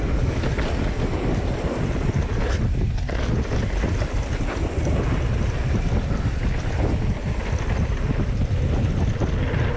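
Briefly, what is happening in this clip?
Wind buffeting the microphone of a bike-mounted action camera as a mountain bike rolls at speed down a dirt trail, with tyre rumble and small rattles from the bike.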